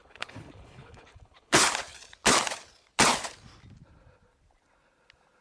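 Three shotgun shots fired in quick succession, about three quarters of a second apart, each loud and sharp with a short echoing tail.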